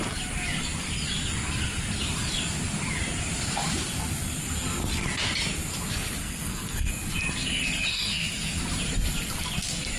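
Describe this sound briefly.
Chickens clucking and small birds calling around a village pond, with a few dull thumps and rustling as a cast net and a metal pot are handled on the bank.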